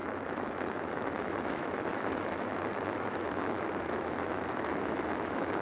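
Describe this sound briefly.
Wind rushing over the microphone of a bike-mounted camera on a fast road-bike descent: a steady rushing noise that slowly grows louder as the speed climbs from about 32 to 46 mph.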